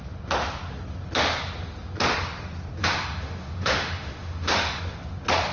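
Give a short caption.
A person doing jumping jacks on foam mats.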